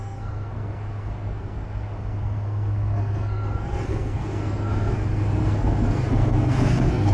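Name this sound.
freight train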